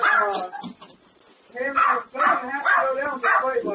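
A dog barking repeatedly, in two bouts: one at the start, then after a pause of about a second a run of barks that carries on.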